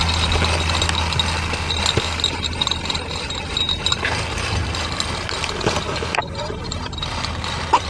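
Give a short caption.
1960s Wilesco live-steam toy steam roller running along a concrete sidewalk: its small steam engine and gearing give off a busy rattle of small mechanical ticks and clicks as it rolls.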